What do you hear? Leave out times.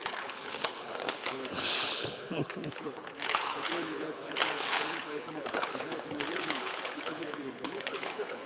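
Busy sports-hall noise: many voices talking at once under frequent sharp knocks of basketballs bouncing on the wooden court.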